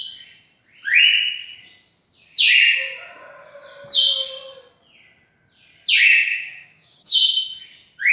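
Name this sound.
red-cowled cardinal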